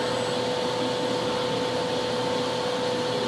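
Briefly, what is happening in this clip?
Steady hum of an idle Milltronics CNC milling machine: an even mechanical whir with a steady mid-pitched whine.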